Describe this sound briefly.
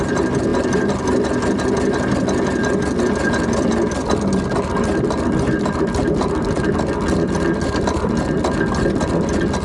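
Steam traction engine under way along the road: a steady, fast mechanical clatter of the running engine and gearing.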